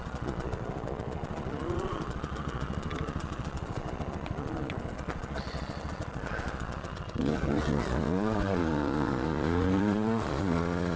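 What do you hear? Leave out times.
KTM EXC 125 two-stroke single-cylinder engine running steadily at low revs.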